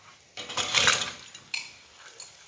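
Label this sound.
wok and ladle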